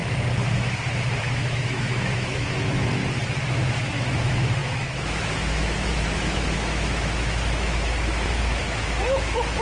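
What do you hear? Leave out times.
Shallow river water running over rocks, a steady rush.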